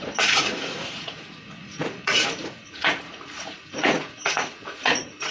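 Spatula scraping and knocking against the side of an aluminium pan as boiled chickpeas are stirred and mixed with spices, a string of irregular scrapes and taps, sparser around one and a half seconds in.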